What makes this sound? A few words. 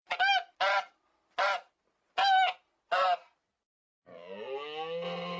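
waterfowl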